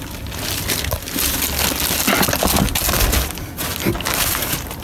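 Clear plastic seat cover crinkling and rustling as it is pressed and moved against. There is a sharp crackle about a second in and a cluster of crackles a little past two seconds in.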